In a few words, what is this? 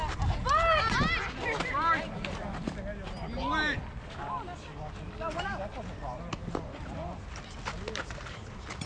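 voices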